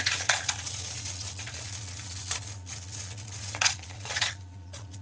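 Packaging rustling and crinkling as small mounting hardware (a U-bolt, washers and nuts) is handled in a small cardboard box, with a few sharper rustles near the start and about two and a half and four seconds in. A steady low hum runs underneath.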